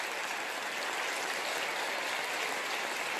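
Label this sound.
applause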